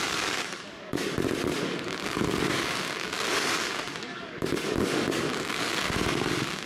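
Aerial fireworks display: sharp shell bursts about one and four and a half seconds in, each followed by a quick string of smaller reports, with swells of fizzing crackle from crackling stars in between.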